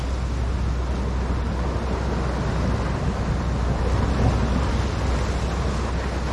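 Sea surf washing and breaking against shore rocks, with wind buffeting the microphone as a steady low rumble.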